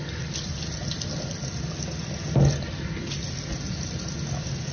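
Bathroom tap running steadily into a sink, with one sharp knock about two and a half seconds in.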